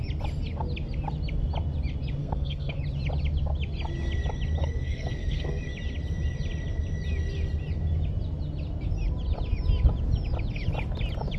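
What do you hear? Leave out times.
Eight-week-old aseel chicks peeping quickly and without a break as they forage with their hen, over a steady low rumble.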